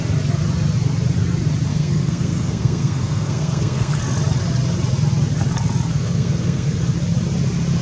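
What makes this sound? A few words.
engine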